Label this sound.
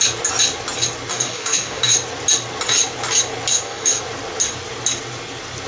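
frying pan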